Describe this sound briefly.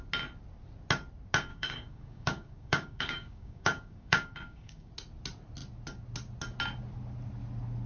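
Hand hammer striking a red-hot metal bar against the edge of an anvil to neck it down.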